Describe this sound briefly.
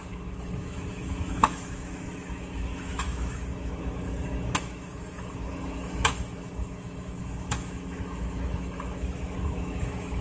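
Fishing boat's inboard engine running steadily under way, with a low rumble and a steady hum.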